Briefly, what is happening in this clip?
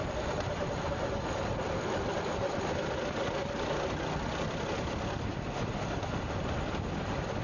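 Go-kart engine running under throttle from the driver's seat, its note dipping and rising as the kart slows for the corners and accelerates out of them.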